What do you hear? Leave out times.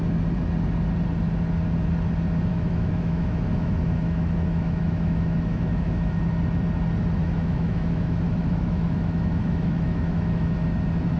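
Bell helicopter in steady cruise flight, heard from inside the cabin: a constant low hum of the rotor and engine with fainter steady whines above it, unchanging in pitch.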